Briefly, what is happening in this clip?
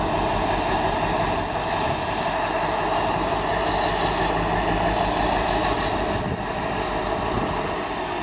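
Class 60 diesel-electric locomotive with its Mirrlees eight-cylinder engine running steadily as it hauls a rake of hopper wagons slowly past.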